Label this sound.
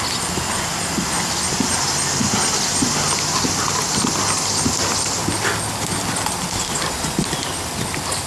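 horse hooves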